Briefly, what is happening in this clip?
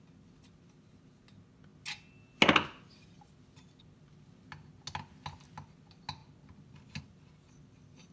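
Light clicks and taps of a chainsaw's metal cylinder being handled and test-fitted over the piston onto the crankcase.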